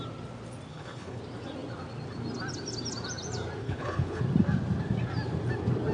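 Canada geese calling, getting louder and busier from about three and a half seconds in, with scattered short chirps and a quick high bird trill near the middle.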